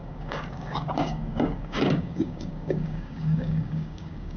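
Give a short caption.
Thick, old bubbly slime being pulled, stretched and kneaded by hand: irregular crackling pops and tearing as its strands and trapped air pockets break.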